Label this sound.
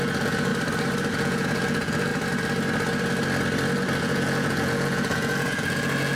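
car engine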